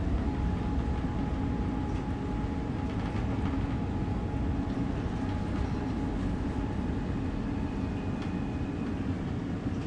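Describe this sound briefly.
A SEPTA M4 subway car running between stations, heard from on board.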